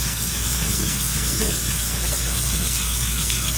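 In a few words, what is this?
hand polishing pad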